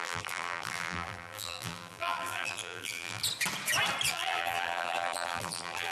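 A volleyball rally on an indoor court: the serve is struck, followed by a series of sharp hand-on-ball hits as the ball is passed, set and attacked. Players' shouted calls sound through the second half, in a large, mostly empty hall.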